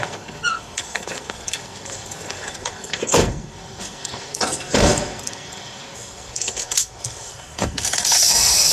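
Dodge Ram Van being got into and started: light clicks and handling noises, two heavy thumps like its doors shutting, then keys at the ignition and a steady whir for about two seconds that cuts off suddenly.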